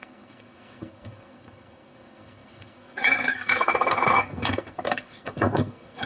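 Epson Artisan 50 inkjet printer mechanism crashing and grinding at switch-on, the loud crash and grinding sound of its failure. After a couple of faint clicks, about a second and a half of loud metallic rattling clatter with a steady high tone in it, then a string of separate knocks and short rattles.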